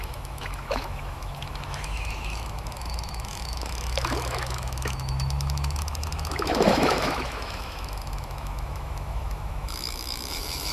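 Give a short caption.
A hooked carp splashing at the pond's surface as it is played on the rod.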